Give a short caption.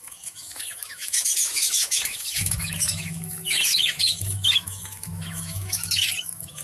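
A flock of budgerigars chirping while they feed, in dense irregular bursts of high chirps.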